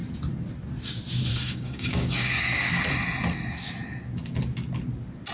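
Casio FC-100V financial calculator being set down on paper with a knock about one and a half seconds in, a short rustle, then scattered soft key clicks as a calculation is keyed in.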